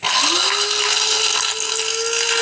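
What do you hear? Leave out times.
A 300 W CPEX SZJ-1306 stainless-steel mini spice grinder grinding cashews.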